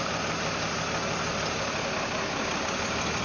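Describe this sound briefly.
Chevrolet TrailBlazer engine idling steadily with a misfire: cylinder two is misfiring constantly.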